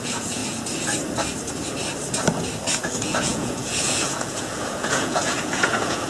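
Felt-tip marker writing on a paper chart: a run of short, irregular scratchy strokes as letters are drawn.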